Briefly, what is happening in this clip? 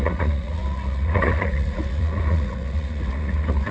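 Small fishing boat under way on twin outboard motors: a steady low rumble of engines and wind buffeting the microphone, with water rushing past the hull.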